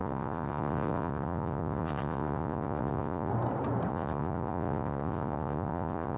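Scattered light clicks and taps of small metal parts and wiring being handled at an air-conditioner condenser's electrical panel, a few around 1, 2 and 4 seconds in, over a steady low rumble.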